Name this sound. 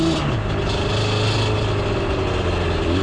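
ATV engine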